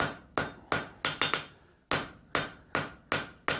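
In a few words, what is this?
hammer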